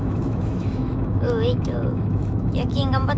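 Steady low rumble inside a car's cabin, the noise of the engine and road, with a young woman's voice breaking in briefly a few times.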